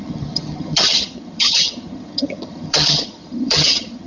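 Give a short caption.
Computer mouse and keyboard clicks, about eight short, separate clicks spread out with pauses between, some in pairs, as lines are picked and erased in a drawing program.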